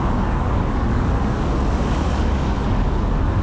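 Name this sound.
traffic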